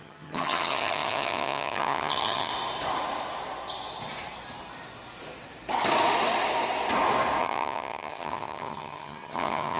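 Racquetball rally: a hollow rubber ball struck by racquets and smacking off the court walls, several sharp hits that ring on in the court's echo, with short high squeaks, likely sneakers on the hardwood.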